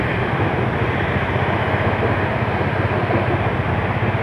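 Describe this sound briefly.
Motorcycle engine running steadily at low speed as the bike rolls over a muddy, rough dirt road, heard from the rider's seat.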